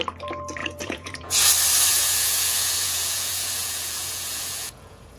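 Blended tomato purée poured into hot oil in a frying pan, sizzling and hissing loudly. The sizzle starts suddenly about one and a half seconds in, slowly dies down over about three seconds, then drops to a much quieter cooking sound.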